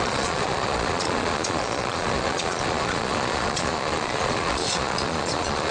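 Heavy rain falling as a steady hiss, with scattered light clicks from chopsticks and eating.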